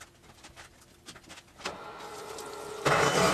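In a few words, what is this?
cold saw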